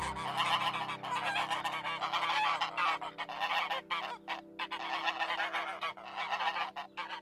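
A flock of geese honking continuously, over the held last chord of a jazz piano and bass track that slowly fades away.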